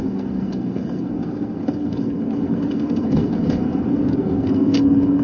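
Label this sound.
car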